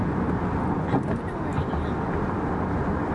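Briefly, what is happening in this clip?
Steady road and engine noise inside the cabin of a moving Buick Regal.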